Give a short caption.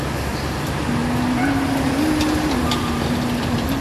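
City street traffic: a passing car's engine and tyres make a steady low rumble.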